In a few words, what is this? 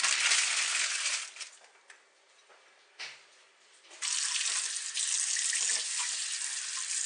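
water tap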